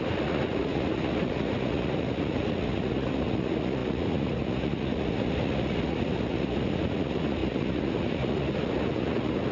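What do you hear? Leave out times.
Airborne XT Tundra weight-shift ultralight trike in flight: its engine and pusher propeller running steadily, mixed with wind rushing over the wing-mounted microphone.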